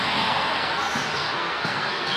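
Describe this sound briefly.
Basketball bouncing on a hard court, over a steady, even background noise.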